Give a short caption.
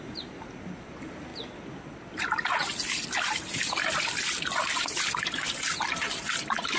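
Hands working in a shallow puddle of muddy water.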